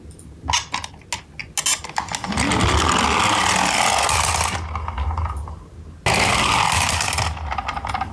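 Toy garbage truck rolling on wood, its small wheels rushing and rattling over the surface, with a few light clicks as it is set down. There are two runs: a long one of about three seconds starting near one and a half seconds in, and a shorter one later.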